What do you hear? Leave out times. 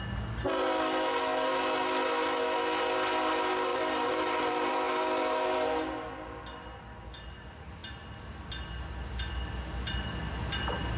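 Air horn of a CSX diesel freight locomotive sounding for grade crossings as the train approaches. There are three blasts, each several pitches sounded together.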